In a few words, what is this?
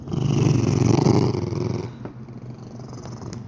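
cat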